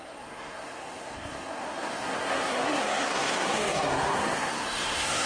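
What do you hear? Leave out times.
A road vehicle passing close by.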